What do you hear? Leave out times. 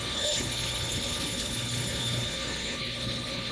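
Grizzly G0771Z hybrid table saw running at speed with a steady hum and whine from its 1¾ hp motor and 10-inch blade.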